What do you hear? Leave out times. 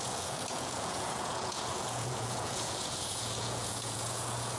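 Raw bratwurst sizzling on the grate of a Hasty-Bake charcoal grill as a steady hiss, with a few faint clicks of metal tongs as the sausages are moved.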